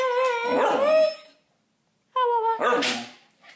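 Male Shikoku dog 'talking': a long, wavering, pitched call, then after a short pause a second, shorter call.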